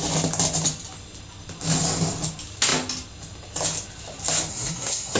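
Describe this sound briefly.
A marker pen scribbling over the address on a parcel label in a series of short, scratchy strokes, with paper rustling as the label is handled.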